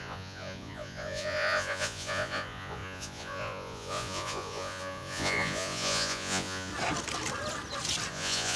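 Chickens clucking off and on. From about halfway through, leaves rustle and brush against the phone in a run of short crackles as a hand pushes in among the bitter gourd vines.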